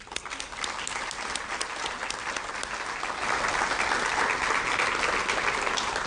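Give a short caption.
Audience applauding.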